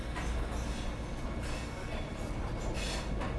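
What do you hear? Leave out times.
Vande Bharat Express electric train pulling out of the station, heard from inside the coach: a steady low rumble with wheel and track noise and scattered clicks. It grows slowly louder as the train gathers speed.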